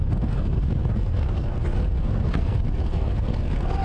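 Wind buffeting the camera microphone: a loud, steady low rumble with a rough, fluttering hiss above it.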